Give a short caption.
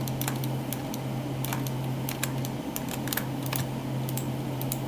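Computer keyboard keys clicking irregularly as Blender modelling shortcuts are pressed, over a steady low hum.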